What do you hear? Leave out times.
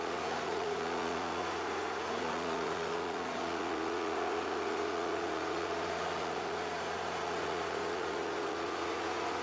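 Single-engine propeller airplane's piston engine and propeller running steadily, heard inside the cockpit as an even drone with a faint rushing of air.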